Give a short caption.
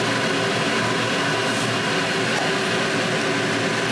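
Loud, steady mechanical drone of an engine-like machine running outside, a constant hum made of several fixed tones that does not rise or fall.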